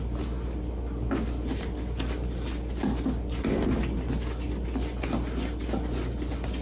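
Soft thumps and pats of hands kneading a proofed pizza dough ball on a floured silicone mat, pressing the air out of it. A few short knocks, the loudest about three and a half seconds in.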